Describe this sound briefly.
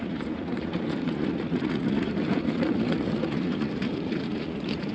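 OO-gauge model train running on layout track: the model diesel's motor humming steadily while its rake of wagons, loaded with real coal, rolls past with many small clicks over the rail joints.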